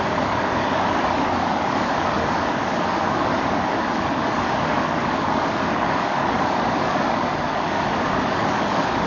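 Fire apparatus engines running loudly in the firehouse bays. Near the end a siren comes on, sweeping sharply up and then falling slowly away.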